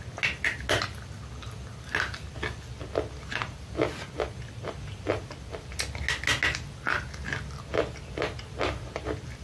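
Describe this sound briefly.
Pieces of broken baked clay pot being bitten and chewed.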